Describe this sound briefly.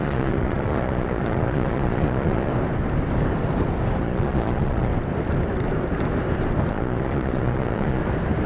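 Steady wind rush buffeting the microphone of a camera on a moving bicycle, an unbroken roar of noise with no let-up.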